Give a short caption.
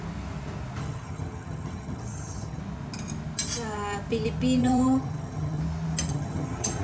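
Metal knife and fork clinking and tapping against plates while pancakes are moved and spread.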